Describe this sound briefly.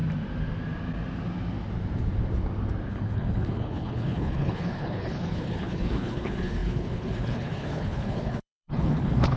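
Road traffic.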